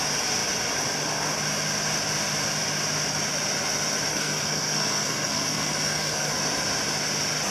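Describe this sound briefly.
1998 EarthSaver P13 wood-processing machine running steadily.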